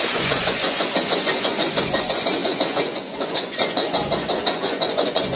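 Stir-frying in an iron wok over a high-flame gas burner: loud, steady sizzling and the rush of flames flaring up in the pan, starting just after the beginning. A steel ladle scrapes and clinks against the wok in a quick, regular rhythm.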